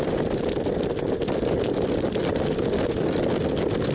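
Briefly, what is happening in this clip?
Steady wind rush over the microphone of a motorcycle cruising at speed, with engine and road noise underneath.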